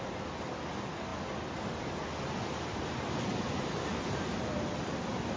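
Ocean surf breaking and washing among rocks, a steady rushing hiss that swells a little as a wave breaks about halfway through.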